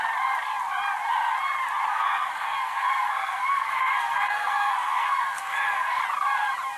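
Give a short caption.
A flock of common cranes (Grus grus) calling in flight: many overlapping calls from many birds at once, a dense unbroken chorus.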